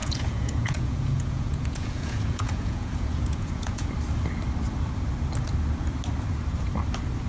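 Slow, faint typing on a computer keyboard: a dozen or so single keystrokes spaced irregularly.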